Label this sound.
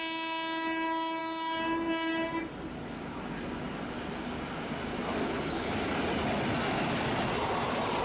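train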